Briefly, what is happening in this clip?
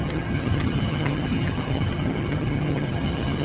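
Tokyo Metro 6000 series electric commuter train running past along the platform, a steady, even noise.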